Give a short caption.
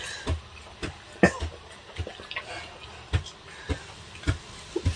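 Golden retriever chewing and smacking its lips as it eats from a hand.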